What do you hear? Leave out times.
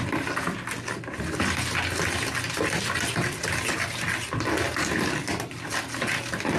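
Wooden spoon beating cake batter of eggs, oil and sugar in a plastic bowl: a steady run of quick scrapes and knocks of the spoon against the bowl.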